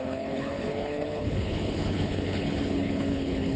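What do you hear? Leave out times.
BMW M3 race car engine heard from inside the cockpit at race pace, revs climbing through the gears and dropping sharply under braking and downshifts.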